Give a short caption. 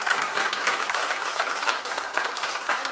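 Audience applauding: many hands clapping at once, steady and loud.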